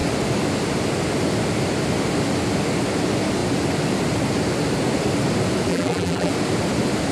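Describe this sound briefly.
Steady, even hiss of pink-noise test signal playing back from an audio editor, spread from deep lows to the top of the range.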